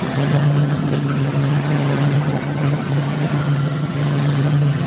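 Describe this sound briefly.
Twin Yamaha 300 outboard motors running steadily at speed with a low drone, over the rushing hiss of spray off the hull and wind.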